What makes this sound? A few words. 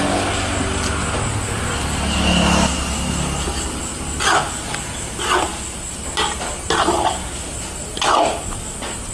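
cooking pot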